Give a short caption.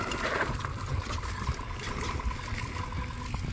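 Mountain bike riding over dirt and rock singletrack: wind rumbling on the action camera's microphone, with knocks and rattles from the tyres and bike over bumps and a thin steady whine.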